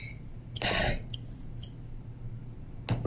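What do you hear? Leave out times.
Scattered clicks of a computer mouse and keyboard.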